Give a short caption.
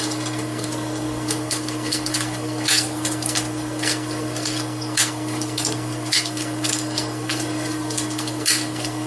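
Nunchaku being spun and passed around the shoulders.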